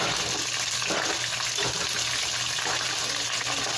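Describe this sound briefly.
Chicken pieces frying in hot oil in a frying pan: a steady crackling sizzle that grows gradually louder.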